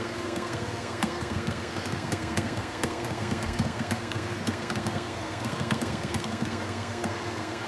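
Typing on a laptop keyboard: a quick, irregular run of key clicks over a steady low hum.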